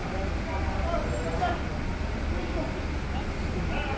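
Steady low engine rumble in a ferry's enclosed vehicle deck, with indistinct voices talking in the background.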